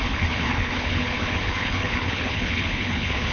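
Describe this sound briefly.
Sport bike engine running at speed in sixth gear under heavy wind rush.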